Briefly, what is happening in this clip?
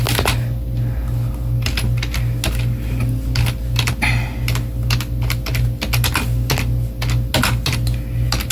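Typing on a computer keyboard: irregular keystroke clicks, some sharper than others, over a steady low hum.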